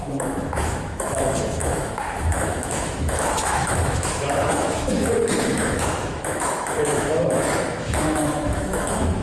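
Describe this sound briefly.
Table tennis balls clicking off bats and tables again and again during rallies, with people talking in the background.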